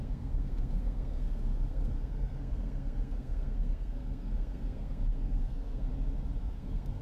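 A car driving along at steady speed, heard from inside the cabin: a steady low rumble of engine and road noise.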